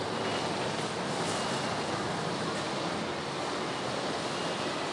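Steady rushing background noise of a busy underground station concourse, with a few faint, short high tones now and then.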